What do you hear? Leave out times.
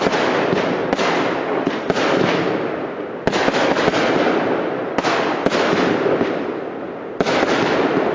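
Firework display from cake batteries: aerial bursts going off in quick succession, each bang trailing off in a long echo.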